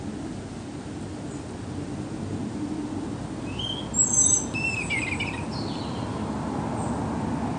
Soundscapes > Nature
Robins singing in the morning. Contains also the sounds of cars driving past.